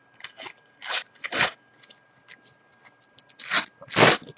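A stack of Panini paper stickers being handled and shuffled, rustling and scraping in several short bursts. The loudest comes about four seconds in.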